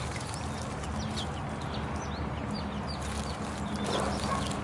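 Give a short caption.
Small birds bathing in a birdbath, splashing the water.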